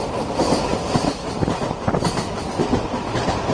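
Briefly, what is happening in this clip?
Passenger train coaches running at speed, heard from an open coach window: a steady rushing noise with irregular clicking and clattering of wheels over the rails.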